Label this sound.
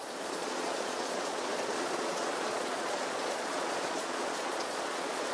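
rain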